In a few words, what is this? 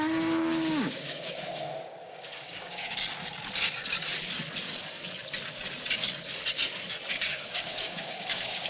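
cattle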